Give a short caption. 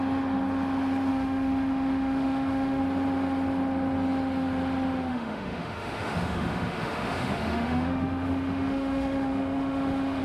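Liebherr R980 SME front shovel's diesel engine running at a steady high speed while it works.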